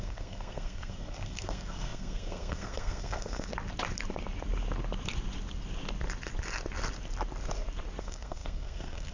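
Eating sounds from spooning and chewing a soft cream-and-strawberry cup dessert: quiet wet mouth sounds, with scattered sharp clicks from the metal spoon and the plastic cup.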